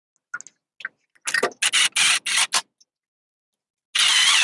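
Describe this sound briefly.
A screwdriver turning screws on the generator's brush holder.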